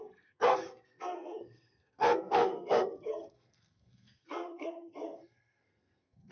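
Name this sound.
dog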